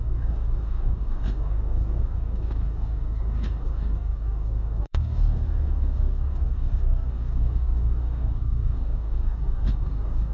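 Steady low road and engine rumble heard from inside a moving car's cabin on a wet road, with a few faint clicks; the sound drops out for an instant a little over halfway.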